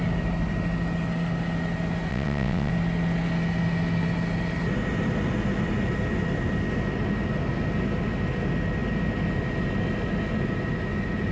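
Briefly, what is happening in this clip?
Helicopter in flight, heard from inside the cabin: a loud, steady drone of engine and rotor noise with a thin, steady high whine.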